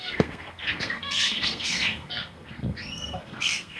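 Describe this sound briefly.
Zebra finches calling: a rapid, continuous run of short calls from several birds in the cage.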